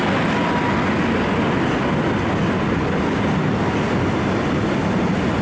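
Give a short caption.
Container freight train hauled by an ET22 six-axle electric locomotive passing close by: a loud, steady rumble and clatter of wagon wheels on the rails.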